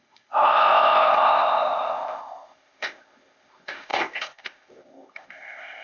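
A person's long, audible breath out, a breathy sigh that starts suddenly and fades away over about two seconds, followed by a few small clicks.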